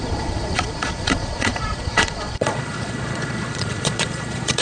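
Bamboo strips clicking and ticking as they are bent and tucked into the top of a woven bamboo doko basket: a dozen or so quiet, scattered clicks.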